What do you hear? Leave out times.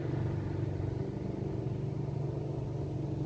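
Speedboat engine running at high speed as the boat crosses the water, a steady, even drone.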